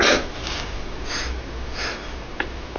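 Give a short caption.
A run of short sniffs and breaths at close range while a kitten noses and nibbles at a man's face.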